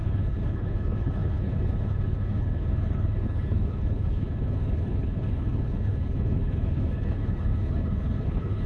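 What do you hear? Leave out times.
Helicopter in flight: a loud, steady drone of rotor and engine, with a few faint steady whining tones above it.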